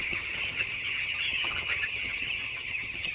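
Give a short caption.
A large flock of 12-day-old broiler chicks cheeping all at once, a dense, steady chorus of many overlapping high peeps.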